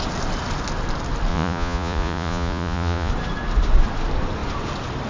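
Millet pancakes (susu-bukkumi) sizzling and crackling in oil on a flat steel griddle, with some low rumbling in the second half.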